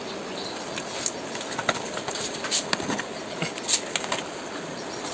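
Plastic motorcycle fairing panel being handled and pried loose, with scattered light clicks and taps over a steady background hiss.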